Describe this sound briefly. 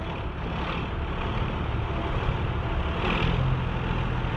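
Truck engine running.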